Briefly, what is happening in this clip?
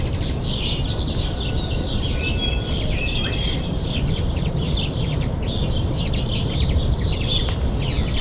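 A chorus of many small songbirds chirping and singing continuously, with overlapping short trills and calls, over a steady low background noise.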